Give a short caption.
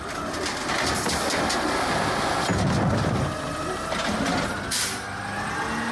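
Automated side-loader garbage truck collecting a recycling cart.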